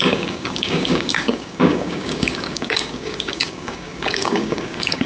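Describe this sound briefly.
Close-up chewing of a mouthful of mutton curry and rice, with irregular wet mouth clicks and smacks.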